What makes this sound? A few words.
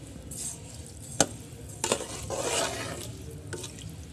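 pouring water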